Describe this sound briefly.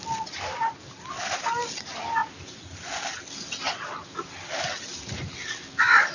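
Dry gritty sand-cement and small white stones crunching and trickling through bare hands in irregular crunches and pours.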